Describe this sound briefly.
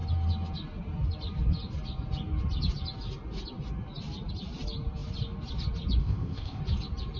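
Brush scrubbing stain onto a wooden door in quick, repeated scratchy strokes, over a low steady background rumble.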